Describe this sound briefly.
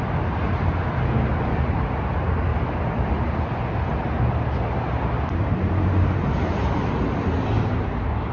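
Steady outdoor road-traffic noise, an even wash of passing cars with a low rumble underneath.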